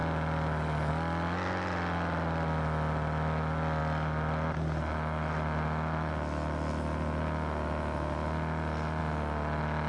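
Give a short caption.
Small dirt bike engine running at a steady pace while being ridden.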